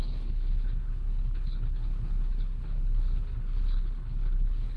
北寮漁港, Huxi Township - In the fishing port
In the fishing port